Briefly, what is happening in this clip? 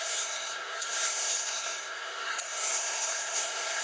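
Wood lathe spinning a whiskey-barrel-stave pen blank on a pen mandrel while a hand-held turning tool cuts it. There is a steady machine whine.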